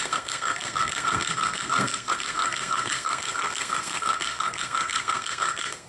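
Bow drill at work: a wooden spindle spun back and forth by the bow's cord, grinding in the hearth board's socket with a high squeal that pulses in a fast, even rhythm with each bow stroke. It is friction fire-lighting, rubbing the board to make charred dust for an ember. The drilling stops abruptly near the end.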